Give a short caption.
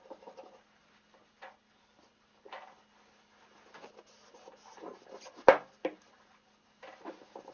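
Terry-cloth towel rubbing over the metal sweep of a bit brace as it is wiped down, in on-and-off strokes with handling clicks.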